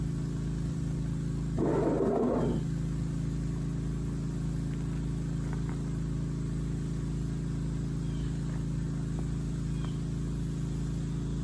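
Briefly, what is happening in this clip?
Steady low mechanical hum.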